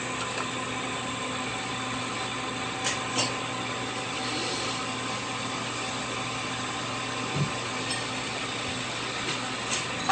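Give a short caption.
Steady hum of a running helium leak detector's vacuum pump and fan, holding several fixed tones, with a few light knocks and clicks from the valve being handled.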